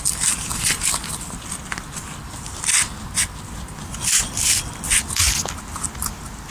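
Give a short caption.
A rabbit chewing and nibbling fresh salad vegetables and hay: short, crisp crunches at an irregular pace, with a few louder bites standing out.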